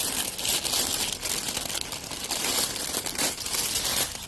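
Packaging being pulled open by hand: wrapping rustling continuously, with many small crackles.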